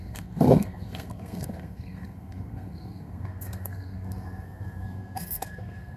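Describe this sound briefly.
A person eating a donut: faint chewing and finger-licking sounds.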